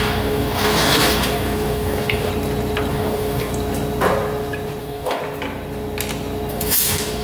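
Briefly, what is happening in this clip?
Workshop handling noises: knocks and clatters as a coolant tube and a plastic bucket are handled, over a steady hum.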